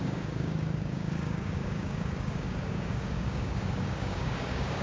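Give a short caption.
Highway traffic passing close by: trucks and motorbikes, a steady deep engine and tyre rumble.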